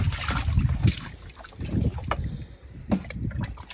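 Water splashing and sloshing as a metal ladle scoops through a shallow pool, loudest in about the first second, followed by a few scattered knocks.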